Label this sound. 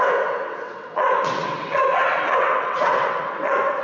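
dog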